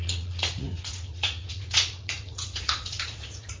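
Wet clicks, cracks and squishes of boiled seafood being peeled and its shells broken by hand, about a dozen sharp snaps over a steady low hum.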